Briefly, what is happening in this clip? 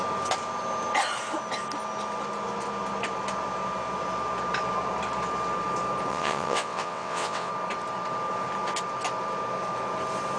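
Inside the cabin of a Bombardier CRJ regional jet taxiing slowly on its rear-mounted turbofans at idle: a steady engine hum and whine with a constant mid-pitched tone. Scattered light clicks and rattles sound on top.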